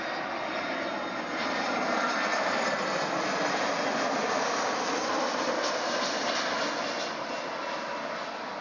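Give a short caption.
Jet engines of an Airbus A320-family airliner on final approach to land with its gear down, growing louder as it comes in low overhead.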